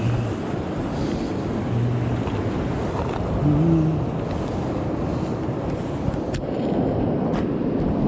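Surf washing over a rocky shore, a steady rushing noise, with wind on the microphone. Two sharp clicks come near the end, about a second apart.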